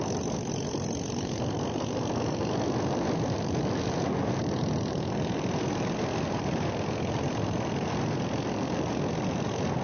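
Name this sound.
motorcycle engine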